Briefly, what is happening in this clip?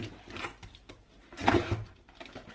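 A parcel being opened and unpacked by hand: packaging rustling and crinkling in a run of short bursts, with bumps as items are handled.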